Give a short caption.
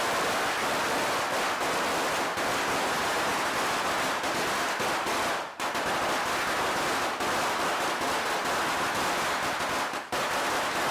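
A Judas belt, a long string of some 2000 firecrackers, going off in a rapid, unbroken barrage of loud bangs.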